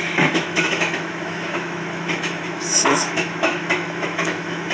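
Microwave oven running with a steady hum while a bag of popcorn cooks inside, with a few scattered pops.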